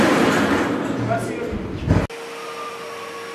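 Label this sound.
voices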